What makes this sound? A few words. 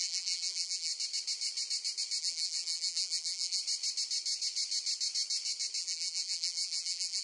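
insects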